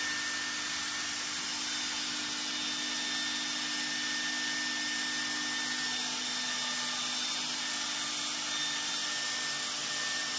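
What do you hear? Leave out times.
CNC router spindle running, a steady high-pitched whine over a loud hiss, with a lower hum underneath.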